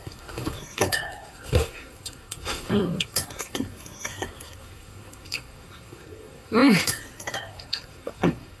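Spoon clinking against a ceramic bowl several times, each tap leaving a short ring, with chewing in between. A brief voice-like sound about six and a half seconds in is the loudest thing.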